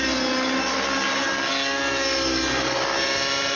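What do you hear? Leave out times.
Align T-Rex 600 Nitro RC helicopter in flight: its glow-fuel engine and rotors whining at high revs, the pitch rising and falling again and again through aerobatic manoeuvres.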